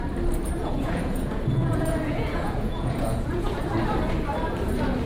Yuanli Station, Yuanli Township - Walking at the station
Walking at the station, Many high school students
Yuanli Township, Miaoli County, Taiwan, 19 January 2017